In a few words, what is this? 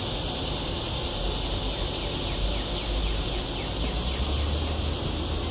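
insects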